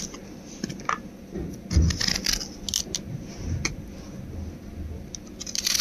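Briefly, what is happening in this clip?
Knife cutting through raw onions, a run of crisp crunching cuts that come in irregular short bursts with pauses between.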